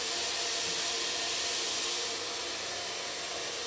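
Handheld hair dryer running steadily as it blows through long hair: an even rushing hiss with a faint motor whine underneath.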